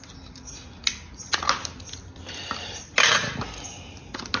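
Hands working with double-sided tape and a glass pane on a wooden bench: a few small clicks and taps, and one loud, sharp, short noise a little past the middle.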